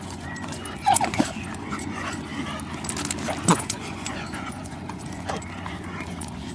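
Three dogs play-fighting, a Vizsla puppy wrestling with a Weimaraner, with short, sharp dog vocalizations. The loudest come about a second in and again around three and a half seconds in.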